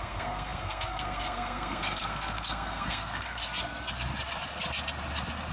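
Massey Ferguson 6480 tractor's six-cylinder diesel running steadily under load, pulling a mounted plough through the soil, with frequent short clicks and knocks over the engine drone.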